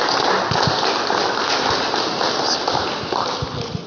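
A congregation applauding, a dense patter of claps that slowly dies away toward the end.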